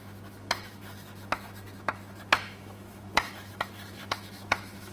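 Chalk writing on a chalkboard: a run of sharp chalk taps, a little under two a second, with faint scratching strokes between them.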